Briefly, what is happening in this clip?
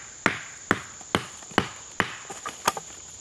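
Wooden baton striking the spine of a thin carbon-steel bushcraft knife to drive it through pignut hickory.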